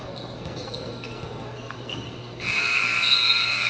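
Gymnasium basketball scoreboard horn: a loud, steady buzz that starts about two and a half seconds in. Before it, court noise with brief high sneaker squeaks.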